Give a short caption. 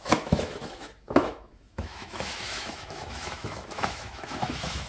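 Eggs being handled and set into a plastic rolling egg dispenser beside a cardboard egg carton: a few sharp knocks and clicks.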